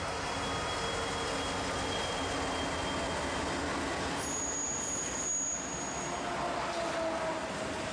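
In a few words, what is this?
freight train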